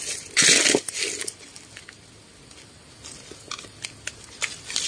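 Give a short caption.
Dry forest leaf litter rustling and crackling, disturbed while wild mushrooms are being picked.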